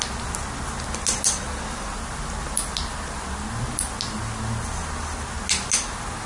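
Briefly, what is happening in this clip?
Scattered small, sharp clicks and taps, irregularly spaced, from hands handling an aluminium LED flashlight.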